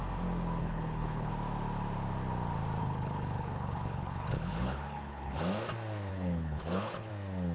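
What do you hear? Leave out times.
2020 Toyota Camry AWD's 2.5-litre four-cylinder engine idling steadily.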